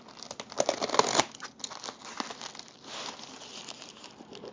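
Plastic mailer packaging crinkling and crackling irregularly as it is handled and slit open with a utility knife.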